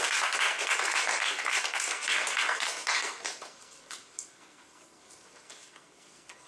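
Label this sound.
applause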